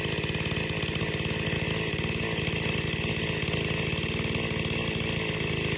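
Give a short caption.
Ported Dolmar 116si two-stroke chainsaw with a 25-inch bar.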